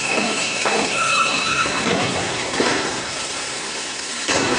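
R160B subway train coming to a stop at the platform: a high steady whine from the train fades out about one and a half seconds in, leaving a rushing noise. Near the end a sudden loud burst of noise sets in as the train stands.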